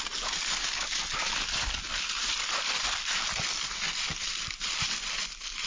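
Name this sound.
footsteps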